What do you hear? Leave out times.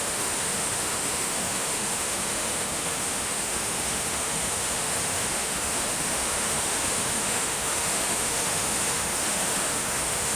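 Floodwater rushing and pouring over a road embankment in a steady, continuous rush of churning water.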